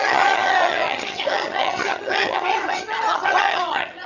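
Several raised voices shouting over one another: calls from the corners and crowd during a kickboxing bout.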